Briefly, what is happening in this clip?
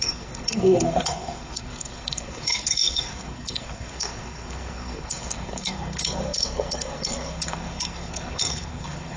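A cat eating rice from a glass bowl: faint, quick wet chewing clicks, with its teeth and tongue clinking against the glass, in irregular runs with short pauses between.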